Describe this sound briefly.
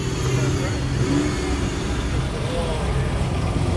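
Cars, vintage Cadillacs among them, driving slowly past close by in a line.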